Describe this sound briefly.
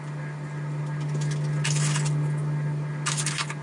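Dried herbs being crushed and sprinkled from a small jar over a plate.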